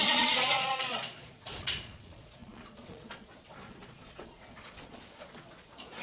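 A goat gives one loud, quavering bleat lasting about a second, its pitch rising then falling. A single sharp knock follows about two seconds in.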